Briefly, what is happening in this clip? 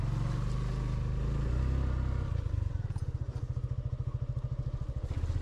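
Motorcycle engine running through a ride over a badly broken hill road, its note rising and falling a few times.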